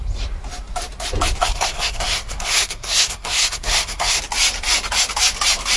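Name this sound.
brush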